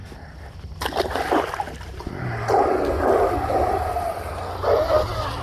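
Mini RC outrigger hydroplane with a 2835 4000kv brushless outrunner motor running across a pond, its motor whine wavering with the water spray from about two and a half seconds in. A short rustling burst comes just before.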